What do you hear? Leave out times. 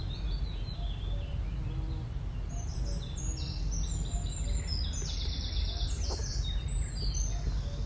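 Outdoor ambience.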